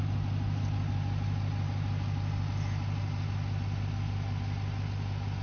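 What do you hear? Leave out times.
Ram 1500 TRX's supercharged 6.2-litre Hemi V8 idling steadily, a deep even rumble with no revving.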